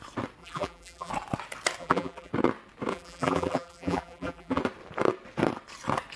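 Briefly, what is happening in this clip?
Hard clear ice being bitten and chewed close to a clip-on microphone.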